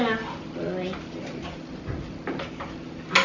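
A child's voice calls out briefly at the start. Then comes light clatter of kitchen utensils against a frying pan while stir-fry is stirred on the stove, with a few small clicks and one sharper click near the end.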